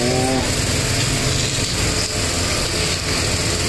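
A small engine running steadily, with a dense low rumble, and a person's voice briefly at the start.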